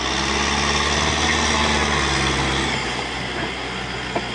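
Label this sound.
tractor engine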